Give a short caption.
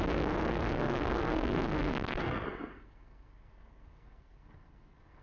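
Syma X5C quadcopter's small motors and propellers buzzing loudly as heard from its onboard camera, the whine wavering in pitch while it holds against the wind, with wind rushing over the microphone.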